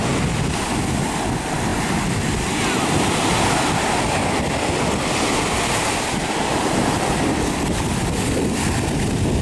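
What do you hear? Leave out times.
Small waves breaking and washing up a sandy beach, the surf swelling and easing in turn, with wind rumbling on the microphone.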